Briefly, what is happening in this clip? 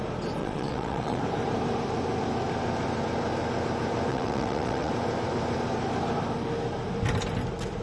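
Freshly rebuilt Fiat 180-90 tractor diesel engine running steadily, its note shifting a few times as the engine speed changes.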